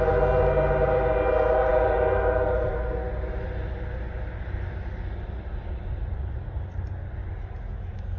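Diesel freight locomotive's air horn sounding one chord that fades out about two and a half seconds in, leaving the low, steady rumble of the approaching locomotive.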